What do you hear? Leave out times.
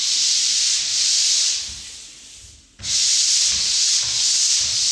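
Drywall pole sander rasping back and forth over dried joint compound on a drywall ceiling, a steady rhythm of sanding strokes.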